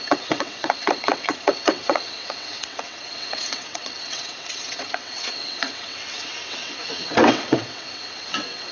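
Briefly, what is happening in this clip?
A utensil clinking against a metal mixing bowl as a pumpkin and egg custard mix is beaten.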